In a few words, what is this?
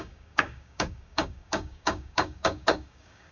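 wood chopping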